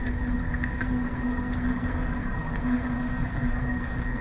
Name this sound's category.
Soundscapes > Nature